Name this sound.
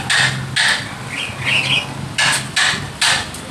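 animal call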